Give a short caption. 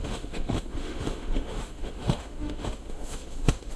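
Close-miked biting and chewing of fluffy shaved ice dusted with matcha powder: a dense, continuous run of crisp crunches, mouthful after mouthful.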